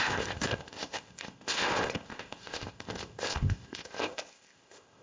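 Foil wrapper of a 2017-18 Upper Deck Series 1 hockey card pack being torn open and crinkled by hand, in several short crackling bursts, the loudest about two seconds in.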